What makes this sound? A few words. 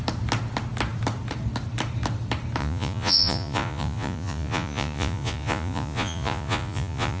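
parrot feet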